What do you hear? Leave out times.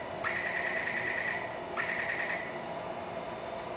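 Taipei Metro C321 train at the platform.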